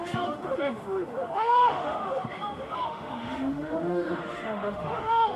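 Overlapping, indistinct voices of spectators and players calling across a football pitch during play, with one louder shout about one and a half seconds in.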